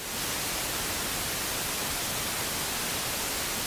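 Steady hiss of static, like white noise, fading in over the first half second.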